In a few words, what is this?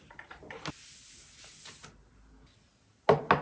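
lint roller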